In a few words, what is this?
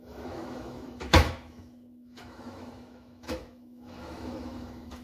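drawer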